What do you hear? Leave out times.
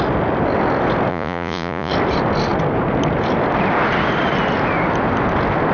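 Steady rush of air over the microphone of an action camera riding on a Parkzone Radian RC glider in flight, a loud even wind noise.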